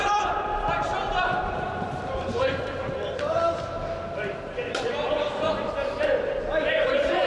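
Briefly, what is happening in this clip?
Players' voices shouting and calling across a large echoing indoor sports hall, with the sharp thuds of a football being kicked on artificial turf.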